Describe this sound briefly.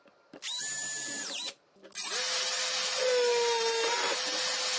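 Power drill with a step bit cutting into PVC pipe: two short runs.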